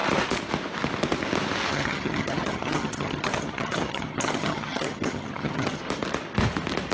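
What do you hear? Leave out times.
Many fireworks going off at once: a dense, continuous run of bangs and crackling pops with no let-up.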